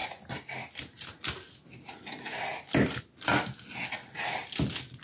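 Kitchen knife cutting through a rolled sheet of dog biscuit dough on parchment paper: a series of light, irregular taps as the blade presses down, the two loudest about three seconds in.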